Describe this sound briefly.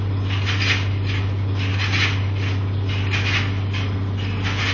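Film scanning machine running with a steady low hum.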